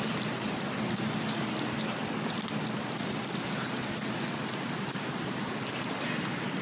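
Dog licking soft ice cream from a waffle cone: faint, irregular wet clicks and smacks of the tongue, with one sharper click about two and a half seconds in.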